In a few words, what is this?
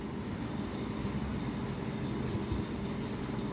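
rumble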